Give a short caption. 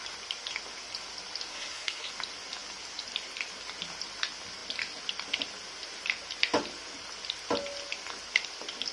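Marinated, cornflour-coated chicken lollipops deep-frying in hot oil in a pan: a steady sizzle with frequent scattered crackles and pops.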